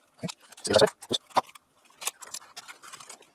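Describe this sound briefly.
Irregular light clicks, taps and scratches of stainless steel picture-hanging wire and small aluminum crimps being handled and slid together against the hardboard back of a frame.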